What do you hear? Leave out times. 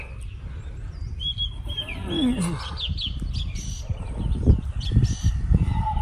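Birds chirping, with scraping and rustling of soil and grass as hands and a stick dig into a snake's burrow.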